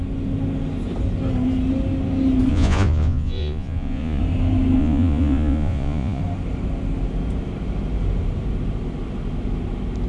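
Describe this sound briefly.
Volvo excavator's diesel engine and hydraulics heard from inside the cab.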